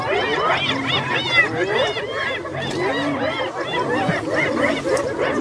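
A pack of spotted hyenas squabbling at a kill: many high calls at once, each rising and falling, overlapping into a continuous chatter.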